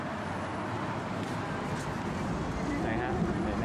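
Steady road traffic noise from a busy city street, a constant wash of passing vehicles.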